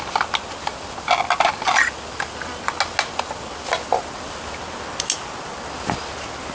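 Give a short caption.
Sharp clicks and crinkles of a small clear plastic packet being handled and opened.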